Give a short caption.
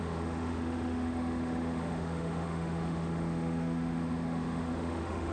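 Cockpit sound of a DHC-6 Twin Otter in level flight.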